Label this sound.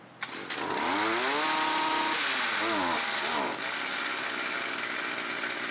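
string trimmer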